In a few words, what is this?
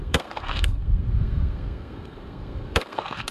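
pistol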